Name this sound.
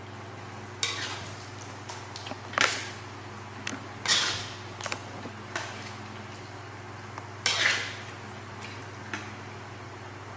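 spatula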